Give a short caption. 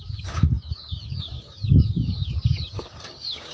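A flock of young country chickens peeping constantly in short, high, falling chirps.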